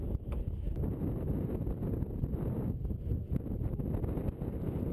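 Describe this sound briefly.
Steady low rumble of wind on the microphone aboard a fishing boat.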